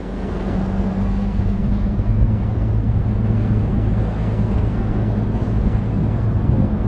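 Bass boat's outboard motor running at a steady speed with a low, even hum, under a rush of wind and water noise as the hull moves across the lake.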